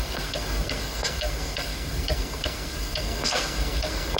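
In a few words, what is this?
clock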